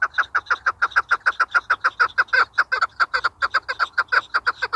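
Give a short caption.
Chukar partridge giving its rapid repeated chuk-chuk call in two long, loud runs.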